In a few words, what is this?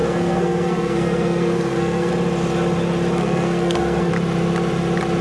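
fire pump engine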